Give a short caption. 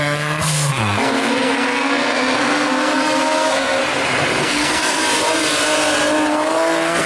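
Hill-climb race cars at full throttle up a twisty road, one after another: engines rev high and fall away again and again with gear changes and braking for the bends, with some tyre squeal.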